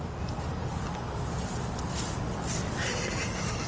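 Quick footsteps and rustling, growing louder over the last couple of seconds, over a steady low wind rumble on the microphone.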